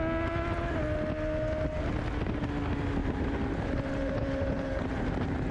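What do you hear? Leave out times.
Four-cylinder superbike engine pulling hard at speed over wind rush.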